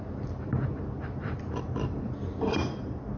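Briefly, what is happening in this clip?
Metal fork clicking and tapping against a plate.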